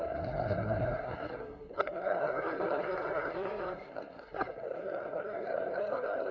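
FPV RC car's electric motor and drivetrain whining steadily as it drives across grass. The whine drops briefly just over one and a half seconds in, picks up again, and cuts off shortly before the end.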